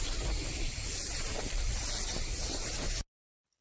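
Pesticide spray lance hissing steadily as it mists grapevines, with a low rumble underneath; the sound cuts off abruptly about three seconds in.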